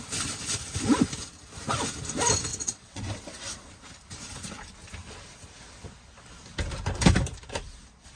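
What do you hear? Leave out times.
Handling noises in a small cabin: rustling, clinks and knocks as things are moved about.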